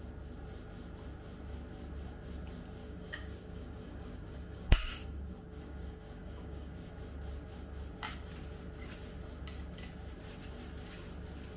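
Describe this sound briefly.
A removed bicycle crankset being handled.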